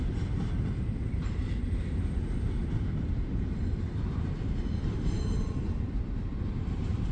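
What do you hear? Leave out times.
Double-stack intermodal freight cars rolling past at close range, giving a steady low rumble of wheels on rail.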